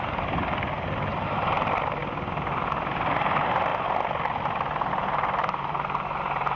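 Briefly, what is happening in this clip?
Military helicopters flying low past, one after another. First comes an AH-64 Apache's rotor and turbine noise.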